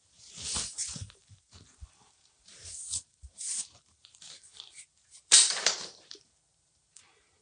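A hand rustling through hair stiff with hairspray, close to a clip-on microphone, in several short crunchy bursts, the loudest about five and a half seconds in.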